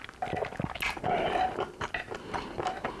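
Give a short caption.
Close-miked eating of japchae sweet-potato glass noodles.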